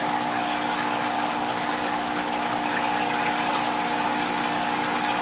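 Aquarium aeration: streams of air bubbles rising and breaking at the water surface, a steady bubbling fizz, with a steady hum beneath.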